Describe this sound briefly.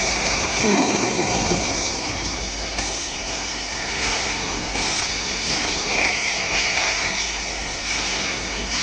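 Automatic pipe drilling machine running, its electric motors and drill heads working a steel scaffolding pipe: a steady mechanical whir with short high-pitched squeals that come and go.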